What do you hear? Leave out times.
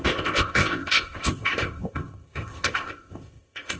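A steel mounting plate and bolts clinking, rattling and knocking against the vehicle's underbody as they are worked into place by hand. The sounds come in irregular bunches.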